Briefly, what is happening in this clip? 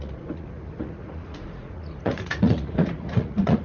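Resin ball-jointed dolls being handled and laid down side by side.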